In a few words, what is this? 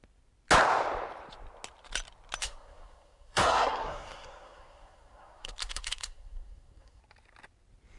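pistol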